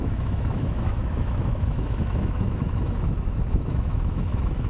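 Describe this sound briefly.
BMW R1200 GS Adventure's boxer-twin engine running steadily as the bike rides down a rough dirt and gravel track, a continuous low rumble with no breaks.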